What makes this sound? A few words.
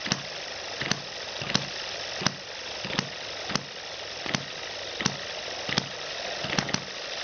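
model engine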